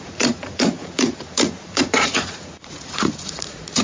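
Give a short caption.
Hand-played slime being squeezed, pressed and poked, making a run of sharp wet clicks and crackles as trapped air pops.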